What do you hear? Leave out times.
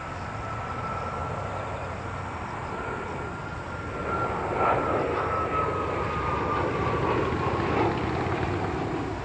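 U-125A search-and-rescue jet's twin turbofans flying past.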